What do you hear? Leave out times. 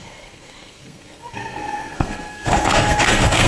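Lemon rubbed against a flat stainless-steel hand grater to zest its peel.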